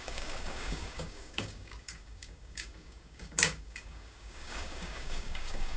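Scattered light clicks and knocks of someone moving about and handling things, with one sharp click about three and a half seconds in and a louder rustling stretch near the end.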